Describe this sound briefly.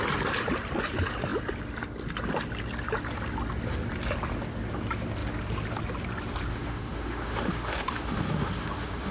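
Pool water splashing and sloshing as a dog paddles through it.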